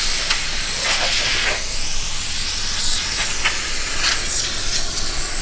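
Aerosol can of garage door lubricant spraying through a thin straw nozzle into the metal door tracks: a continuous hiss.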